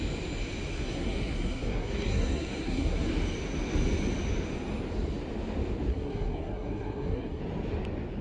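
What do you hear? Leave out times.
New York City subway 6 train running through a tunnel, heard from inside the car: a continuous low rumble that grows louder.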